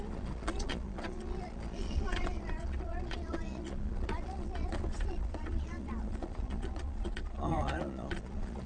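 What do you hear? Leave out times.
Inside the cabin of a 2003 Land Rover Discovery 2 crawling over a rocky trail: a steady low engine and drivetrain rumble with frequent knocks and rattles from the bumpy ground, under indistinct voices.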